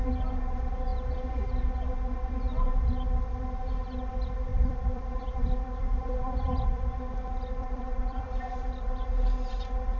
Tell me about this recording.
(Winter, Birds, Pipes, binaurals)